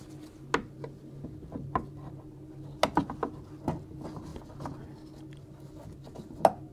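Scattered small clicks and light knocks of locking forceps being fitted and ratcheted shut on rubber coolant hoses, to clamp them off before the coolant tank comes out. A faint steady hum runs underneath.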